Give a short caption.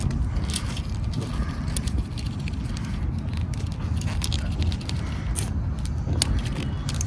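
Small metallic clicks and rattles of a flathead screwdriver turning the screw of a hose clamp on a fuel pump's hose, tightening it on a new fuel pump sending unit, with light handling of the metal assembly. Scattered irregular ticks, a couple of them sharper.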